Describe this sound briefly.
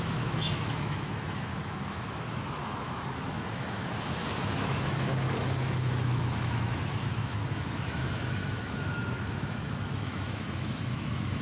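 Road traffic on a busy city road: cars, buses and motorbikes passing in a steady rush.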